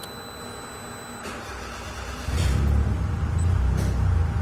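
Turbocharged 1.0-litre three-cylinder engine of a Perodua Viva being started, catching about two and a half seconds in and running at a loud, even idle.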